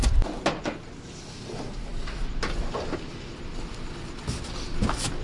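Hard plastic parts knocking and clicking against each other in a cardboard shipping box as they are handled and shifted, a few scattered knocks with quieter handling in between.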